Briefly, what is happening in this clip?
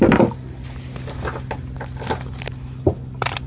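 Steady low hum of a river trawler's engine running, with a few sharp knocks and rattles as prawns and small fish are handled in a plastic basket.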